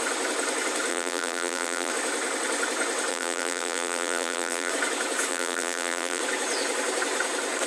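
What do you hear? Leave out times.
An engine idling steadily with an even, fast rhythm.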